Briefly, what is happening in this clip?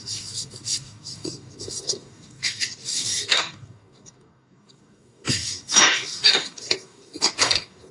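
Irregular metal clinks, taps and scrapes, with rustling, from gloved hands working an oil filter against the filter mount under a Honda VT1300 motorcycle engine. The new filter will not fit.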